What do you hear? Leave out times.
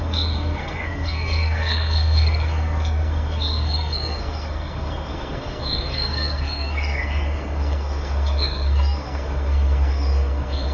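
Songbirds singing.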